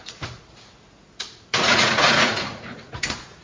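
A glass baking dish put into an electric range's oven: a click about a second in, then a sudden loud noisy rush lasting just over a second as the door opens and the dish slides onto the rack, and a knock near the end as the door shuts.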